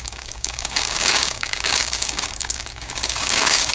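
Clear plastic packaging bag crinkling in a few loud bursts as hands squeeze the slow-rising foam squishy sealed inside it.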